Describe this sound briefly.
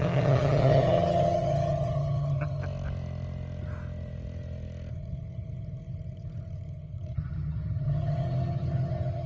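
Small Yamaha ATV engine running under a rider, revving up and easing off so that its pitch rises and falls repeatedly.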